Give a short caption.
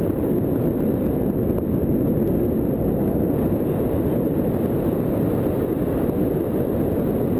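Wind rushing over the microphone of a pole-mounted action camera in paraglider flight: a loud, steady rush.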